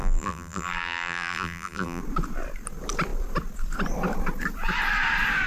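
Hooked mandi catfish croaking out of the water as it is held for unhooking: a run of short grunting pulses, with two longer rasping bursts about half a second in and about four and a half seconds in.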